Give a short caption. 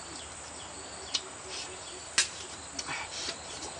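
A steady high-pitched insect drone, like crickets or cicadas, runs throughout. Over it come scattered short, sharp clicks and smacks of chewing and tearing roasted chicken meat.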